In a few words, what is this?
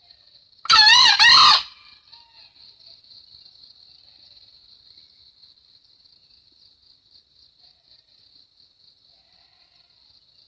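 junglefowl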